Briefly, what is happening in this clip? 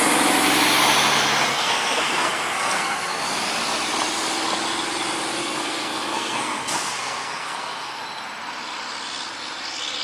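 Road vehicles passing over a railroad grade crossing: steady tyre and engine noise.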